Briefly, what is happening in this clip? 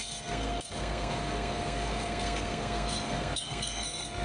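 Factory machinery running steadily with a deep hum, broken by scattered sharp metallic clinks and clicks.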